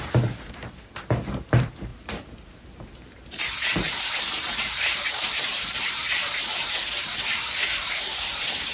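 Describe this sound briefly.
A few light knocks.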